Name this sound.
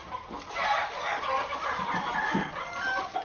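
rooster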